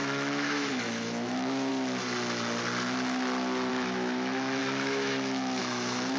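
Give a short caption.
Suzuki stunt motorcycle's engine held at high revs during a burnout, the rear tyre spinning and squealing on the asphalt.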